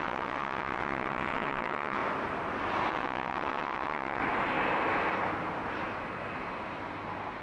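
Former-JNR 413/455-series electric multiple unit running past, a steady rush of running and rolling noise that fades out over the last few seconds.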